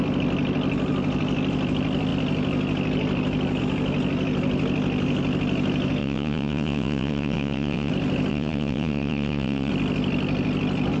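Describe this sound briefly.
Car engine and road noise while driving slowly, a steady hum and hiss that doesn't change.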